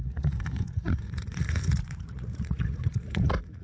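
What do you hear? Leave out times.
Muffled underwater sound picked up by a camera below the surface.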